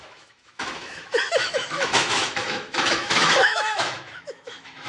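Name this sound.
voices and pots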